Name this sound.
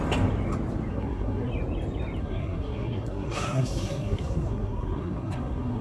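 room tone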